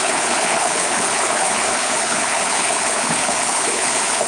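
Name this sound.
frying oil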